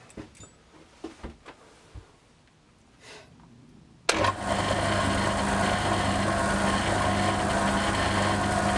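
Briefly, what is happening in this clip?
A few faint light clicks of small metal parts being handled.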